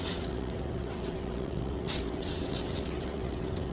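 Steam iron pressing a dampened fabric seam: several short, faint hisses of steam, the loudest about two seconds in.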